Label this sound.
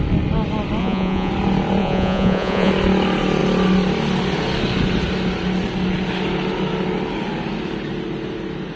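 engine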